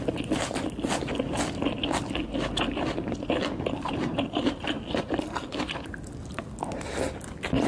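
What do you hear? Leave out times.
Close-miked chewing of sushi rolls topped with crunchy tempura flakes.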